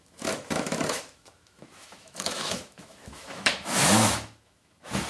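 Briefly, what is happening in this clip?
Packing tape on a cardboard box being slit with a small blade in several short scratchy strokes.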